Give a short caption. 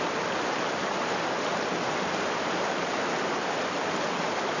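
Small waterfall cascading over mossy rocks into a pool in a mountain stream: a steady, unbroken rushing of water.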